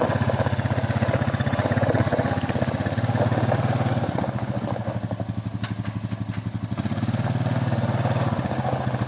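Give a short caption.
Honda Rancher 420 ATV's single-cylinder engine running under load while working a gravel pile, revving up in stretches.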